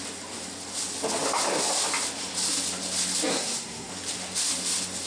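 Kitchen scissors snipping buckwheat sprout stems in short, sharp clicks, over a steady low hum of kitchen equipment. Two brief louder sounds come about one and a half and three and a half seconds in.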